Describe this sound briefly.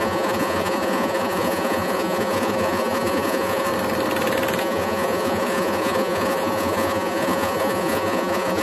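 8mm film projector running steadily: a rapid mechanical clatter from the film-advance mechanism over a constant motor hum.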